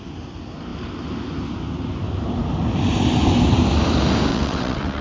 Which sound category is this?
Sound effects > Vehicles